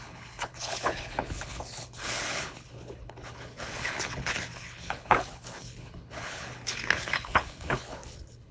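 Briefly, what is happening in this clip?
Pages of a paperback picture book being opened and turned by hand: soft, faint paper rustles and light crinkles of the cover, with a few small taps.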